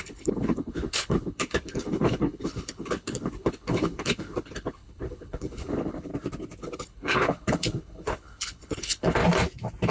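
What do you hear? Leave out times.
Scattered clicks, knocks and clinks of plastic and metal airsoft electric gun parts being handled and set down on a wooden tabletop.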